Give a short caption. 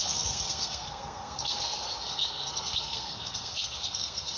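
Birds singing and chirping continuously, a dense chorus of overlapping high-pitched calls.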